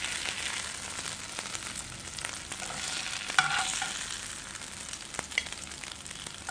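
Chicken pieces sizzling in oil in a ceramic-coated frying pan, a steady hiss, with a few sharp clicks and short scrapes of a metal spatula against the pan as the pieces are lifted out; the loudest click comes a little before halfway.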